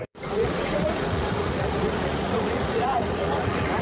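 A brief dropout, then a crowd's overlapping voices over a steady vehicle engine hum and a low rumble.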